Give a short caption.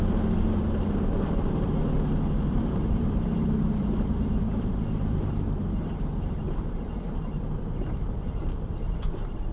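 Steady low rumble of engine and tyre noise from inside a vehicle driving on a wet highway.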